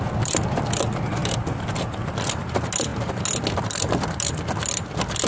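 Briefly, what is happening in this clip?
Socket ratchet clicking as the thermostat housing bolts are run down.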